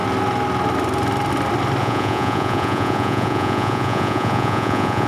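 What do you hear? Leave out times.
Multipurpose grass chopper-grinder running steadily under load, grinding peanut shells into fine powder. A continuous machine hum with a steady tone, broken by two brief dips.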